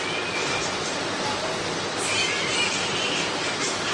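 Steady hiss of background noise, with a faint high wavering tone about halfway through.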